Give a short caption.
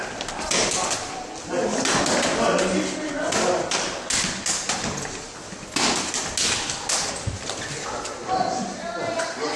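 Hand strikes and blocks in a Wing Chun Biu Jee drill: many sharp slaps of bare hands against fingerless MMA gloves and forearms, in quick irregular bursts with a few louder smacks. Men's voices talk and laugh between the exchanges.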